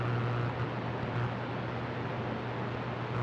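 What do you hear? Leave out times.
CB radio receiver putting out loud, steady static hiss with a low hum underneath, the noise of a band open to long-distance skip while a signal holds the meter up.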